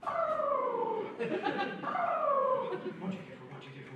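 Two long howls, one after the other, each sliding down in pitch.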